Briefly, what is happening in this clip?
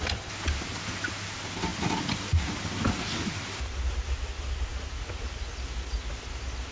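Camping gear being handled and packed into a car's cargo area: squeaky rubbing as a folding table is lifted.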